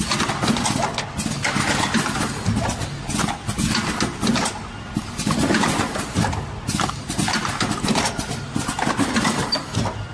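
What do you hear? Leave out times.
Automatic plasticine cup-filling machine clattering as it runs: a quick, uneven stream of mechanical knocks and clicks from its moving parts as it extrudes, cuts and drops dough into cups.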